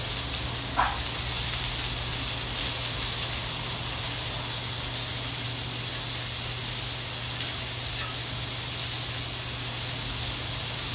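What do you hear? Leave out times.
Skewered meat sizzling steadily on a hot grill pan over a steady low hum.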